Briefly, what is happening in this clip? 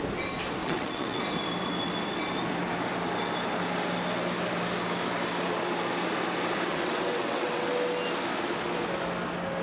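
Amtrak Capitol Corridor passenger train pulling into the station.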